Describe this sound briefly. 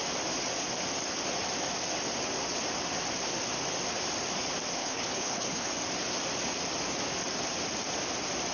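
Steady rain falling on garden plants and wet ground, an even, unbroken hiss.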